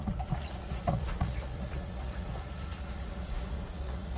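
Steady low drone of the ship's engines, with scattered light clicks and rustles of styrofoam food boxes being handled.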